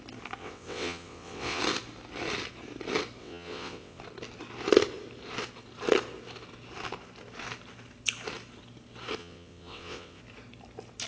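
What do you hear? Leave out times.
Close-mic biting and chewing of packed freezer-frost clumps, sharp irregular crunches one after another.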